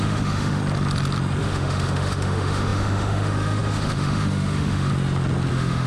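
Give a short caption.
Motorcycle engine running as the bike is ridden, its pitch rising and falling with the throttle, with a few knocks and rattles as it rides over a road full of potholes.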